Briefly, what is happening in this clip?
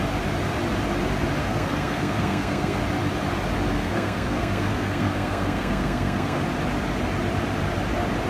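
Metal-cleaning machine running steadily: a constant hum over a broad hiss, with no change in level.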